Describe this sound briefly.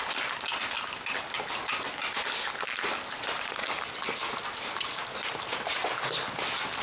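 A pug licking and chewing food off a plate: a stream of quick wet smacks and clicks of its tongue and teeth.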